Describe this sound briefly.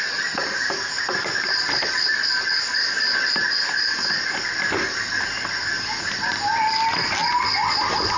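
Crickets chirping in steady pulsed trills.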